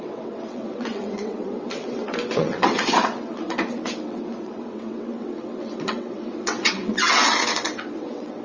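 A wooden wardrobe door being handled: scattered knocks and clicks, a cluster of them about two and a half seconds in, and a short scraping slide about seven seconds in, over a steady low hum.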